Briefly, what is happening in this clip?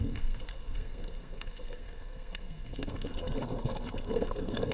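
Underwater ambience picked up through a compact camera's waterproof housing.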